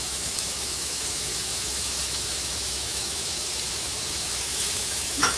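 Chopped onion sizzling steadily in melted butter in a nonstick pan, stirred with a silicone spatula. There is a brief knock near the end.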